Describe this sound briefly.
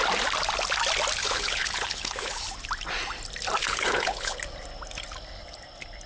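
River water trickling and splashing as a canteen is dipped in and filled, the splashing coming in several stretches.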